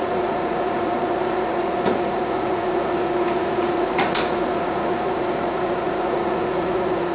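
Hot melt dispensing machine humming steadily, with a faint click about one and a half seconds in and a sharp double click about four seconds in.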